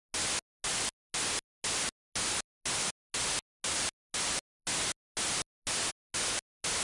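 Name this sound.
static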